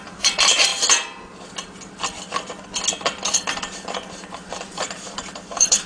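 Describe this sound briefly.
Irregular metal clinks, knocks and scrapes as a vintage Tilley R1 paraffin heater is handled and turned over on a hard tiled surface, its metal body and brass fittings knocking against the tiles. A steady low hum runs underneath.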